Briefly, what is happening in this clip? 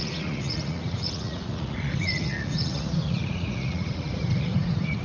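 Several songbirds singing, with short rising and falling whistles and quick chirped trills scattered throughout, over a steady low rumble.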